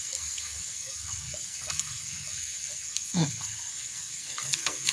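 Steady outdoor background of running water with a constant high insect drone. About three and a half seconds in there is a short falling vocal 'mm', and near the end a few small clicks from eating with the hands and chewing.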